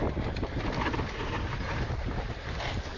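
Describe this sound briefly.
Wind rushing over the microphone as a Rocky Mountain Altitude Powerplay electric mountain bike descends a rough trail, with a steady low tyre rumble and many small clattering knocks from the bike over stones and roots.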